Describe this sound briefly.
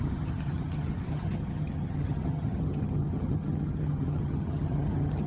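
Automatic car wash equipment heard from inside the car's cabin.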